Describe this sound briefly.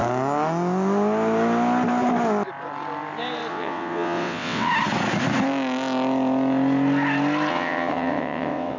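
Club rally cars driving a stage one after another, engines revving hard and falling away again and again through gear changes and lifts, with tyres skidding and squealing in the turns.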